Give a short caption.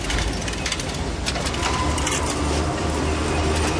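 Electric tram running: a steady low rumble with scattered clicks and rattles.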